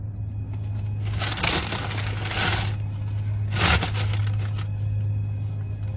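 Paper McDonald's takeaway bag rustling and crinkling as a hand rummages in it and pulls out a fries carton, with a longer stretch of crinkling early on and the loudest crackle about three and a half seconds in. A steady low hum runs underneath.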